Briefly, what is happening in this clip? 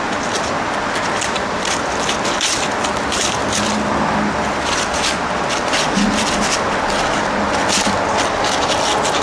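Bonsai pruning scissors snipping twigs of a Lebanon cedar.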